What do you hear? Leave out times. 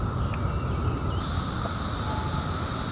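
Chorus of 17-year periodical cicadas (Magicicada) droning steadily.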